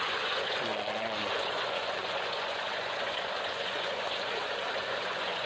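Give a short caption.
Thin streams of pumped water falling from overhead pipes and splashing steadily into a concrete fish tank, a recirculating aquaponics flow.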